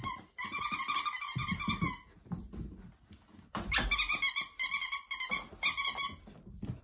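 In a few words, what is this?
dog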